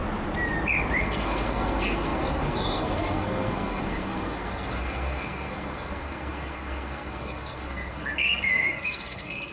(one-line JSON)
{"title": "Pl. du Peuple, Saint-Étienne, France - St-Etienne - Loire - Bornes audio", "date": "2013-08-13 07:00:00", "description": "St-Etienne - Loire\nPlace du Peuple\nSur la place Centrale, des bornes audio sont installées pour guider les touristes ou autres dans leur déplacements dans la ville.\nVandalisées elles ne resteront que quelques mois (semaines).", "latitude": "45.44", "longitude": "4.39", "altitude": "527", "timezone": "Europe/Paris"}